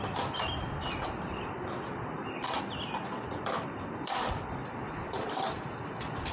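Irregular knocks and clicks of tools and parts being handled, the loudest about four seconds in, with birds chirping faintly in the background.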